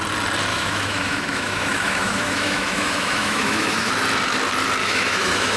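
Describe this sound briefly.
HO-scale model electric train running on sectional track, its motor and wheels making a steady rolling noise.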